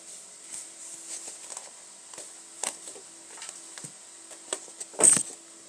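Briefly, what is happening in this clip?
Kittens' paws pattering and scuffing on carpet as they play with a yarn rope, in scattered soft taps.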